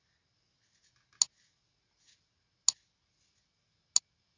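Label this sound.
mouse click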